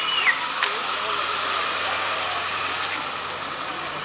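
Busy city street noise: a vehicle engine running with a steady low hum, under indistinct voices. A short high tone at the very start drops away within about half a second.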